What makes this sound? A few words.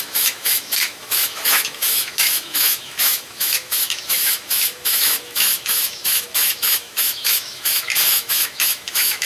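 spray can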